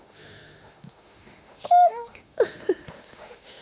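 A baby's short, high-pitched coo about halfway through, then two hollow mouth pops made by pulling a finger out of a cheek, about a third of a second apart.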